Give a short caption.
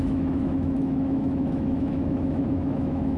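Inside a moving bus: steady engine and road rumble.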